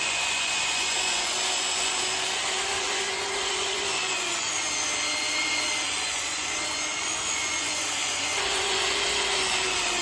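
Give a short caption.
A hand rubs polishing compound onto a wool buffing pad with quick, uneven strokes.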